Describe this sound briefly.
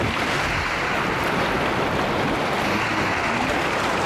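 Sea waves washing.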